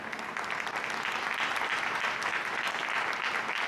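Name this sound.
applause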